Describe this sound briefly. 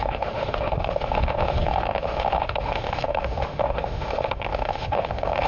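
Jostling and rubbing noise from a camera strapped to a dog's harness as the dog trots up a dry dirt trail, with irregular knocks and clicks from the mount among a steady scuffing rustle.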